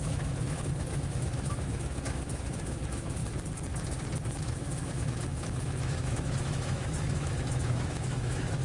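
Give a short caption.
UAZ-469B's four-cylinder petrol engine running steadily under light load, heard from inside the cab as a constant low drone.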